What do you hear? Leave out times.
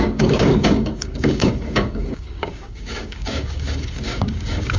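Pliers working a corroded brass plug fitting loose from the boiler's water fittings.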